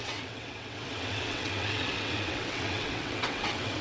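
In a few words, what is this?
steel plate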